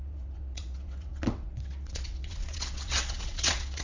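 Plastic wrapper of a football trading card pack being torn open and crinkled by hand, starting about one and a half seconds in and growing busier toward the end.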